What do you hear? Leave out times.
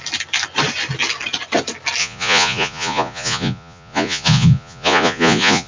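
Panini Select football card packs and their box being handled: a run of sharp crinkles, crackles and rustles of foil wrappers and cardboard.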